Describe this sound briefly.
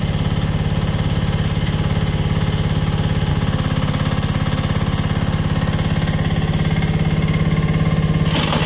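Carter CT10 mini excavator's engine running steadily as the boom and bucket work gravel.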